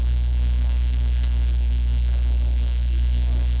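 Steady electrical mains hum with its even overtones, with a few faint key clicks from a computer keyboard.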